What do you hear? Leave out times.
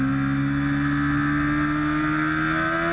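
Onboard sportbike engine at speed, its note sinking.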